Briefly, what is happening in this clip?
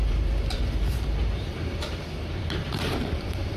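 A handful of scattered light taps and knocks.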